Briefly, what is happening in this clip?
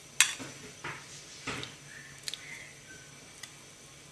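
Metal kitchen tongs clicking against a ceramic plate a few times as a flour-coated piece of fish is dipped and turned in beaten egg, with soft wet sounds of the fish in the egg.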